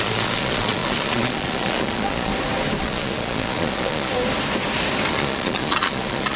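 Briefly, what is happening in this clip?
Hurricane wind and heavy rain rushing steadily over the microphone while a storm-damaged power line arcs and shorts out.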